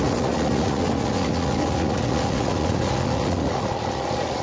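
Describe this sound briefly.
Small tiller-steered outboard motor running steadily at cruising speed, pushing a skiff along a river, with wind buffeting the microphone.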